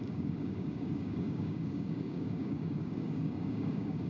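Steady low rumble of engine and airflow noise inside the passenger cabin of a Boeing 737-700 (CFM56-7B turbofans) on final descent.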